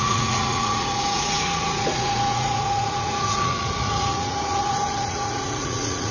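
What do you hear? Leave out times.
EZ-8 walk-behind floor sander running, its electric motor whining steadily while the sanding drum grinds the weathered top off wooden deck boards.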